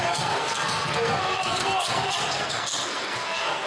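Basketball being dribbled on a hardwood court, short irregular bounces over a steady arena crowd hum with faint voices.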